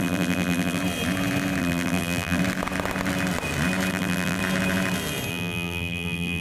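Motorcycle engines running while horns sound in repeated blasts of about a second each, over the hiss of a hand-held firework spraying sparks. The horn blasts stop near the end.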